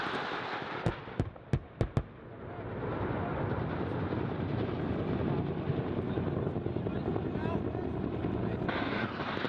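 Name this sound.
helicopter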